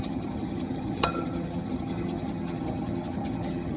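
A single short clink about a second in, the sieve knocking against the glass mixing bowl while flour is sifted in, with a brief ring after it. A steady low hum runs underneath, with a few faint light taps.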